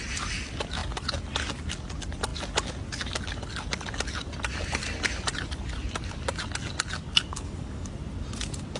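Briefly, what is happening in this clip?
Scattered sharp clicks and crackles over a steady low rumble, from a golden snub-nosed monkey picking at and peeling a piece of fruit.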